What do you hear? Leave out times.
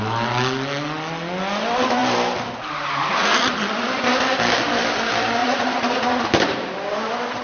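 Ford Focus RS RX rallycross car's turbocharged four-cylinder engine revving hard, its pitch rising and falling again and again, over tyre squeal as it drifts and spins its wheels in a burnout. A few sharp cracks stand out above the engine.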